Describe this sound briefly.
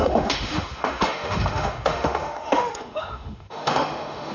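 Skateboard wheels rolling on concrete, with many sharp clacks of the board popping, landing and hitting the ground.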